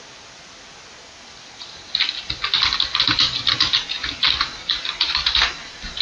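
Typing on a computer keyboard: a quick run of keystrokes begins about one and a half seconds in and lasts about four seconds.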